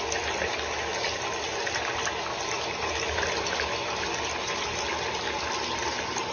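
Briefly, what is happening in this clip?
Water running steadily from a shower hose into a plastic tub and spilling over its rim, starting a moment in.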